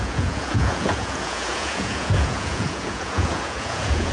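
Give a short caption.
A small boat's engine drone under rushing sea water and wind buffeting the microphone.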